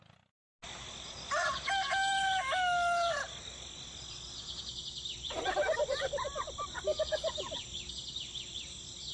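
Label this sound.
rooster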